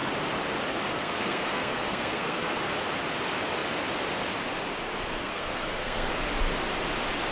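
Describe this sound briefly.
Tall single-drop waterfall heard from across a gorge: a steady rushing hiss of falling water with no break.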